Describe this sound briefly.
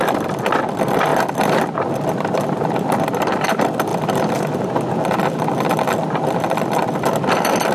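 Wheeled cart rolling along on its casters: a steady rolling noise with many small knocks and clicks from the wheels and frame.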